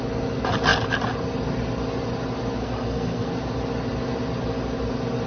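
Steady low mechanical hum, with a brief scraping rustle about half a second in.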